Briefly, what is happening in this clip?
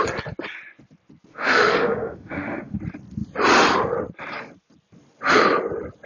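A man's heavy, forceful breathing under exertion during dumbbell deadlift reps.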